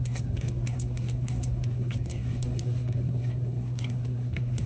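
Small irregular metallic clicks of hex nuts being turned and handled on a threaded steel bolt, over a steady low hum.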